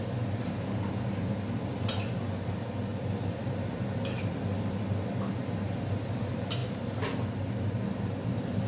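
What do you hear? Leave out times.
Metal spatula stirring chicken and potatoes in a metal kadai, scraping and clinking irregularly against the pan over a steady low hum.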